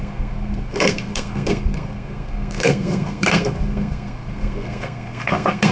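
A stiff cardboard collectible box being handled and opened: scattered taps, scrapes and rustles as the seal is broken and the lid slides off, over a steady low hum.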